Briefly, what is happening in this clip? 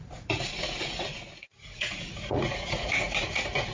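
Wire whisk beating a runny mix of eggs, yogurt and oil in a bowl, faint.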